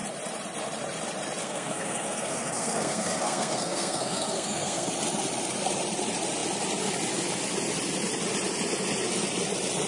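Water gushing steadily from a tubewell outlet pipe into a concrete tank and running off into an irrigation channel: a continuous, even rushing.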